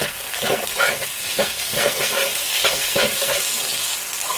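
Wooden spatulas stirring and scraping fried rice around a hot non-stick wok, with irregular strokes about twice a second over a steady sizzle as the seasoning sauce is mixed through.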